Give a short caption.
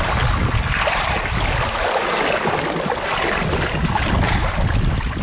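Wind buffeting the microphone in uneven gusts, over the steady rush of flowing creek water.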